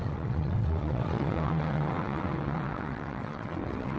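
Low, steady mechanical hum over outdoor background noise, easing off slightly toward the end.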